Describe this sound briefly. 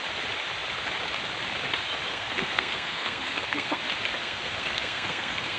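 Light rain falling steadily on the surface of a small river, an even hiss with scattered faint drop ticks.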